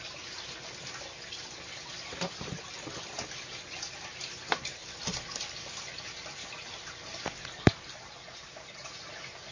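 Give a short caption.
Steady low hiss with scattered light clicks and knocks as a giant African bullfrog and dubia roaches move about in a plastic tub.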